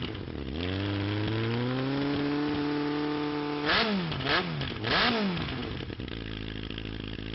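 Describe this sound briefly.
Yamaha XJR 1300's air-cooled inline-four engine idling at a standstill, blipped in several groups of two or three sharp revs.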